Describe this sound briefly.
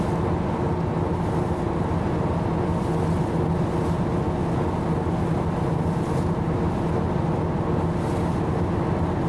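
Steady drone of a ship's engine: an even low hum made of several held tones, with a hiss of wind and water over it.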